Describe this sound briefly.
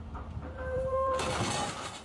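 Scrap-handling excavator's diesel engine running steadily while its grapple crushes and rips a wrecked truck cab, with repeated crunching and scraping of sheet metal.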